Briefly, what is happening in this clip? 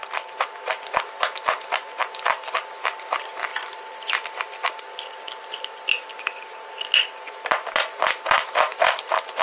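Dry white clay bar crunched and chewed close to the microphone.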